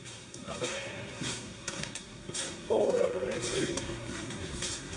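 Footsteps and scuffs on the concrete floor of a drainage pipe, with a man's voice coming in about two and a half seconds in.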